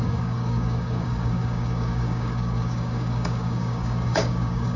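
Steady low hum of a ceiling fan running in a small room, with a single sharp click about four seconds in.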